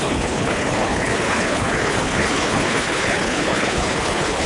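Surf breaking and washing up the beach in a steady rush, with wind on the microphone.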